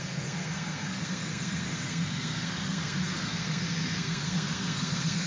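Marine One helicopter's turbine engines running on the ground: a steady high whine over a constant heavy rumble.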